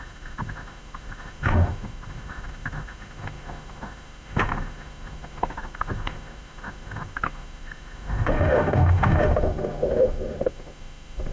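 Sea water sloshing and splashing against a surface-level camera housing, over a steady low rumble, with scattered clicks. About eight and a half seconds in there is a louder burst of splashing and bubbling as the camera goes under.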